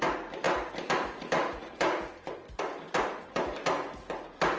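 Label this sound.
toy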